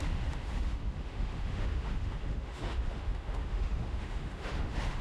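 Wind buffeting the microphone at sea, a heavy low rumble mixed with the wash of waves, with louder splashing gusts every second or so. The noise drops away suddenly at the very end.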